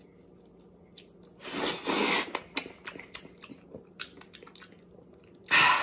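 Close-up eating sounds of a blackened, rotten banana being bitten and chewed: wet chewing with scattered small clicks, and two louder noisy bursts, one about one and a half seconds in and one near the end.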